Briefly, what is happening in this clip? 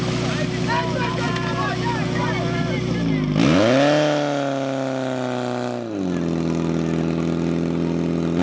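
Portable fire-sport pump's engine idling.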